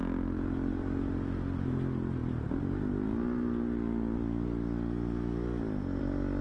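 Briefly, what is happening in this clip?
KTM Duke 690 single-cylinder engine, with an Akrapovic exhaust and a decat link, heard from the saddle while riding. Its pitch rises and drops through gear changes.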